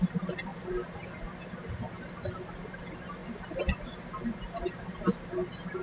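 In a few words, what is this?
computer mouse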